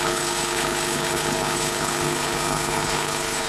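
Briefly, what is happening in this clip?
Steady mains hum from an amplified sound system, several steady tones held without change.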